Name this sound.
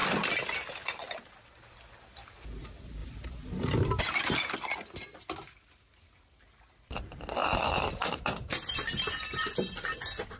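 glass bottle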